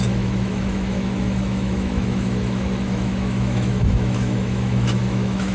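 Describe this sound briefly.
Steady low mechanical hum.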